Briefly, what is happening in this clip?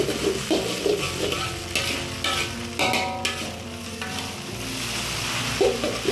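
Food sizzling as it fries in a pan.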